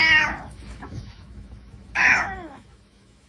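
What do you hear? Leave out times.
Grey tabby cat meowing angrily, about five drawn-out calls, the later ones longer.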